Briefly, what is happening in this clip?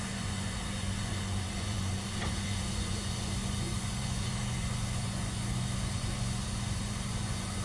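Hot air rework station blowing steadily over a laptop motherboard to desolder failed capacitors, its fan running with a steady low hum.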